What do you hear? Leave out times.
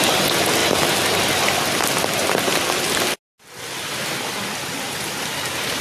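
Rain falling on forest leaves, with many separate drops ticking close by over a steady patter.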